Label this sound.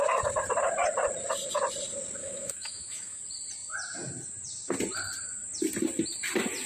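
birds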